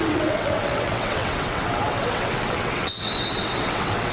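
Continuous splashing of water polo players swimming, with faint calls from players or the bench. About three seconds in, a single high referee's whistle blast lasts nearly a second.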